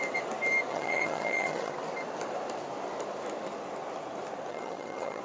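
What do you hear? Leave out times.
G scale model train hopper cars rolling past on track, a steady rumble of plastic-and-metal wheels with faint clicks at the rail joints.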